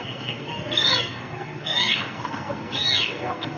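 Newborn pit bull terrier puppy crying while being handled: short high-pitched squeals about once a second, each falling in pitch.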